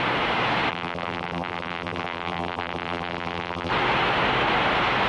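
Steady, even rushing noise on an old boxing-film soundtrack, with no single punch, bell or shout standing out.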